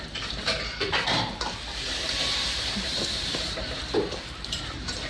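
Gloved hand squishing and kneading a wet, finely ground pork filling with wood ear mushrooms and glass noodles in a stainless steel bowl. It starts with irregular squelches, then turns into a steadier wet rustle of mixing.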